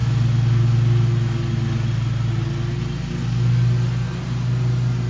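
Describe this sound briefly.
Scag Tiger Cat II zero-turn mower running with its blades cutting thick grass: a steady engine hum with a hissing cutting noise.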